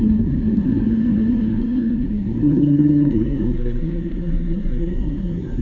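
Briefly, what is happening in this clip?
Spec Miata's four-cylinder race engine, heard inside the cockpit, running hard under full throttle in third gear.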